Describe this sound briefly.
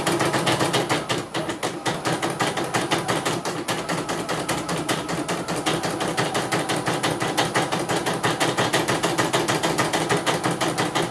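Portable computerised embroidery machine stitching: a fast, steady rattle of needle strokes.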